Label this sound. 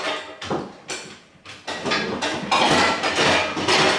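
pots and pans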